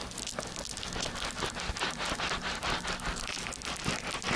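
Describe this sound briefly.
Soap foam being rubbed and squeezed over the ears of a binaural microphone, heard very close as a dense, crisp crackle of popping bubbles.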